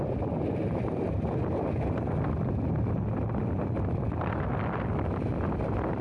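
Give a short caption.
Steady, loud wind rushing over the microphone of a moving motor scooter, with the scooter's running and road noise mixed in underneath.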